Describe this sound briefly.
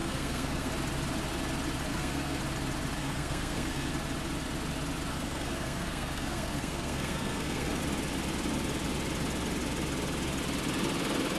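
Helicopter engine and rotor running steadily in cruise flight, heard from inside the cabin.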